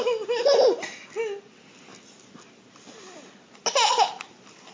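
A toddler laughing while a dog licks her face, in bursts of high-pitched giggles: a long peal at the start, a short giggle, then another loud burst about three and a half seconds in.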